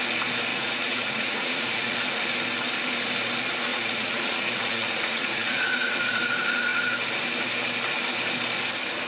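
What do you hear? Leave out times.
Metal lathe running with aluminium bar stock spinning in the chuck: a steady motor-and-gear whine while a light finishing spring cut is taken.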